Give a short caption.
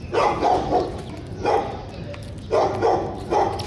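A dog barking over and over, in quick runs of barks with short pauses between them.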